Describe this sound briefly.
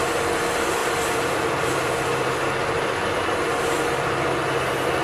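Metal lathe switched on and spinning up.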